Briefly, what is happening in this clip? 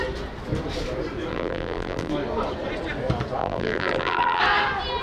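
Voices on a football pitch: scattered calls.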